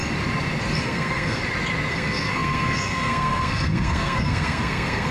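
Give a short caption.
Container freight train's flat wagons rolling past: a steady rumble of wheels on the rails.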